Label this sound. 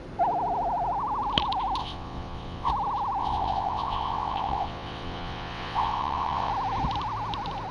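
owl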